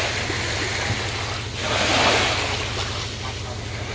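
Sea water lapping and washing gently, swelling about two seconds in, over a steady low hum.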